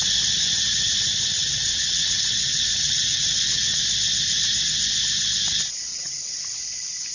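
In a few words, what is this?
insects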